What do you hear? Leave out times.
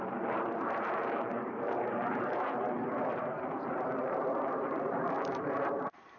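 Military fighter jet flying overhead, its engine noise loud and steady with slow sweeping shifts in tone.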